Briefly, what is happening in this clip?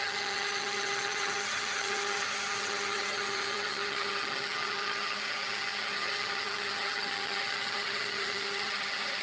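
CNC engraving machine's spindle running with a fine engraving bit cutting into a wood board.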